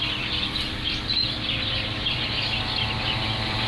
Birdsong Traffic Sound, Lawn mower
Taitung County, Taitung City, 博物館路10號, 9 September 2014, ~10:00